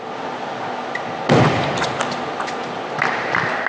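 Table tennis ball in a rally: sharp clicks of the celluloid ball off rubber bats and the table top. The loudest comes about one and a half seconds in, and a run of lighter clicks at uneven spacing follows toward the end.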